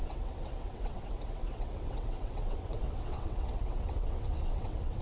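A car driving, heard from inside the cabin: a steady low engine and road rumble, with a faint, evenly spaced ticking.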